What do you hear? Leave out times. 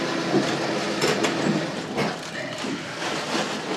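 Clicks, knocks and scraping of metal on metal as a rotisserie spit's forks and clamps are tightened on a whole pig.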